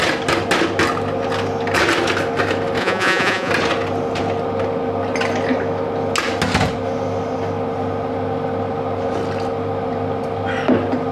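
Countertop ice maker running with a steady hum while ice cubes are scooped out of it, rattling and clattering, with a few sharp knocks.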